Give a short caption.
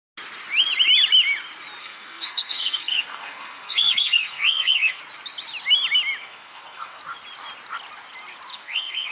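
White-faced whistling ducks calling: many short, clear, high whistles, often in quick groups of two or three.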